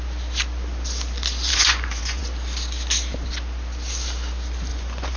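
Paper rustling as the pages of a textbook are handled and turned, in a few soft swishes, the loudest about one and a half seconds in.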